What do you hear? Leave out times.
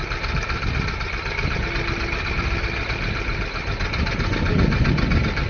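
Fishing boat's engine idling steadily, a constant low rumble with a high steady whine over it, beneath the wash of sea water as the gill net comes up alongside.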